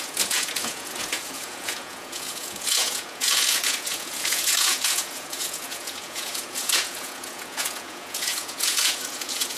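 Plastic bubble wrap being handled and unwrapped by hand, crinkling and rustling in irregular sharp crackles, the loudest about two and a half seconds in.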